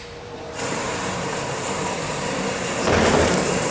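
A canister vacuum cleaner on a test rig switches on about a second in and runs with a steady rushing noise. A louder rush rises near the end as the rig starts to pull it.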